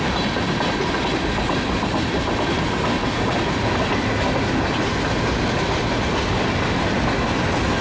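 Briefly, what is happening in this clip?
Freight cars of a Norfolk Southern manifest train (boxcars, tank cars, covered hoppers) rolling past at close range: a steady rumble with the clickety-clack of wheels over the rail.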